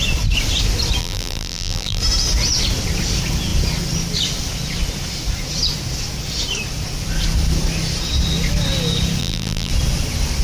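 Outdoor field ambience: many short, scattered bird chirps over a low, steady rumble, with one faint gliding animal call about nine seconds in.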